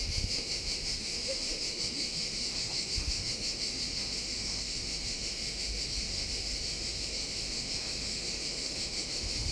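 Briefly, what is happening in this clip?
A steady, high-pitched chorus of insects, buzzing continuously with a fine rapid pulse, over a low, uneven rumble of wind on the microphone.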